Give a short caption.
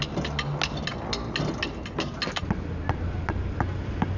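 Basketball dribbled on a hard court.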